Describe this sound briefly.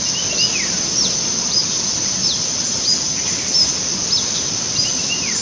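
Birds chirping over a steady, high insect buzz.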